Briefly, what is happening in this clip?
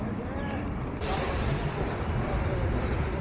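City street ambience: steady traffic noise with people talking in the background.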